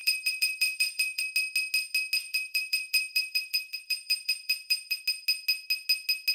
Sound effects > Other
Glass applause 26
applause, cling, clinging, FR-AV2, glass, individual, indoor, NT5, person, Rode, single, solo-crowd, stemware, Tascam, wine-glass, XY